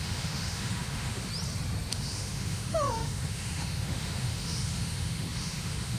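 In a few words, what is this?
animal call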